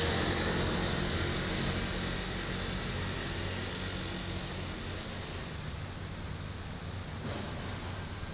The town in the morning, Morning streets, Traffic Sound, In front of the convenience store
9 October 2014, 06:16